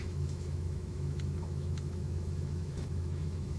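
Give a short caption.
Steady low background hum with a few faint scattered ticks.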